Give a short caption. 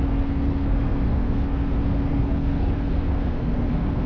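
Royal Enfield Meteor 350's single-cylinder engine running steadily at highway cruising speed, mixed with heavy wind rush on the bike-mounted microphone.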